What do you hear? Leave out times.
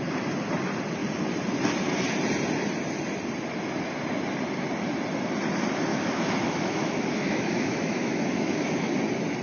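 Ocean surf.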